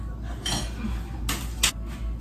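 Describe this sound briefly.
Spoon knocking and scraping in a mixing bowl: irregular clinks and knocks.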